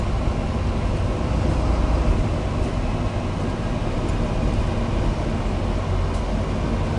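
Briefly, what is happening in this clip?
Toei city bus heard from inside the cabin while driving: a steady low engine and road rumble, with a drivetrain whine that rises and falls several times as the bus speeds up and slows.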